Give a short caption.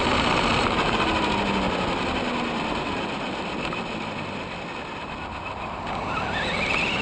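Traxxas Summit RC monster truck's electric motor and geartrain whining as it drives over asphalt, with the pitch rising and falling as the throttle changes, over steady tyre and road noise.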